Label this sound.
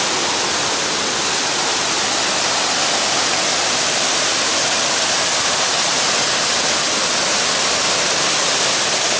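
waterfall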